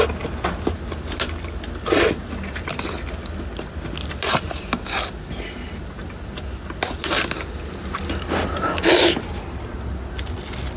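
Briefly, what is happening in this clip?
A person eating, with chewing and a handful of short, sharp sounds scattered through it, over a low steady hum.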